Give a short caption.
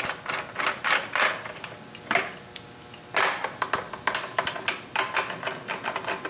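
Rapid metallic clicking of a ratchet wrench in repeated bursts with short pauses, loosening the nuts that hold the recoil starter and shroud on a Honda GC190 engine.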